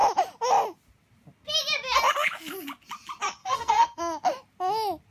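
Baby laughing in short giggly bursts, pausing briefly about half a second in, then laughing again, with two high squeals that rise and fall in pitch near the end.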